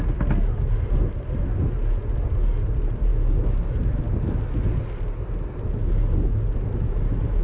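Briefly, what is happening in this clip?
Wind buffeting a GoPro's microphone on a moving bicycle: a steady low rumble, with a few faint clicks.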